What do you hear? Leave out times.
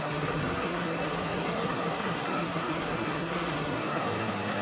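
Compact tracked sonic drill rig's engine running steadily.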